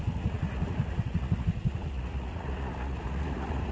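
A vehicle engine running, with a fast, regular low throbbing for about the first two seconds that then eases into a steadier rumble.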